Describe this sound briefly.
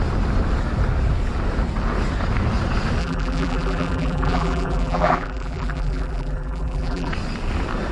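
Wind buffeting the microphone of a camera on a mountain bike rolling down a gravel-and-dirt trail, with tyre noise and scattered clicks and knocks from the bike over bumps.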